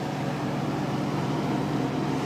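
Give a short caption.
Al Ghazi diesel tractor running steadily under load, driving a PTO wheat thresher: a steady engine and machine hum under the rushing hiss of straw and chaff going through the drum.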